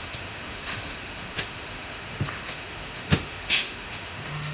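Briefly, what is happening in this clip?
Steady background hiss with a handful of short, sharp clicks and knocks scattered through it.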